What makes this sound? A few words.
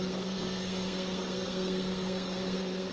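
engraving spindle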